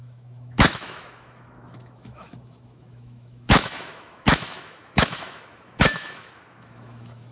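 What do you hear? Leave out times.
Five gunshots from a long gun.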